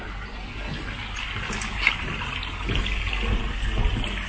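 Harbour water sloshing and lapping, a steady rushing noise over a low rumble, with a brief sharper sound about two seconds in.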